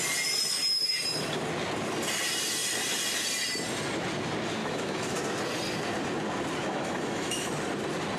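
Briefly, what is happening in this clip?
Long freight train passing close by.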